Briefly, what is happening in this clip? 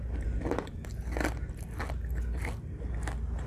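Close-up mouth sounds of a person biting and chewing crunchy pieces of eating clay.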